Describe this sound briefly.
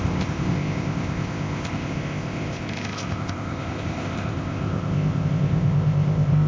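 Large tractor's diesel engine running steadily under load, heard from inside the cab while it pulls a Horsch Joker cultivator through stubble.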